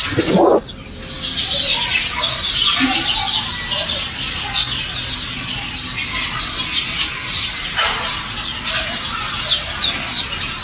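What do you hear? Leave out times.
Many small birds chirping busily and without pause, with a few sharp clicks and a couple of short falling cries scattered through.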